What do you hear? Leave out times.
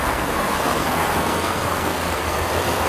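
Escort motorcycles and team cars with roof-rack bikes passing close by in a steady stream behind a cycling peloton, their engines running under a constant wash of tyre and road noise.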